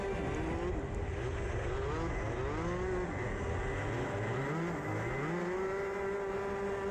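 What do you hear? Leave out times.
Racing kart engine heard onboard at full race pace, holding a steady high pitch along the straights and dropping and climbing back several times through the corners. The engines of other karts running close by rise and fall underneath it.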